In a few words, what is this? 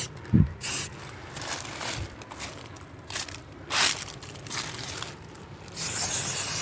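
spray can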